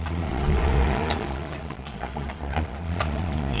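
Engine and road noise heard inside the cabin of a moving ambulance, the engine's low rumble swelling about a second in, with a few light knocks.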